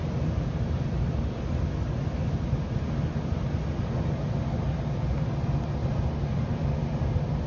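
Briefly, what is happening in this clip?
Steady low road rumble inside a moving vehicle's cabin at highway speed: tyre, engine and wind noise with no sharp events.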